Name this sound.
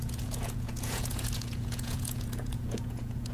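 eating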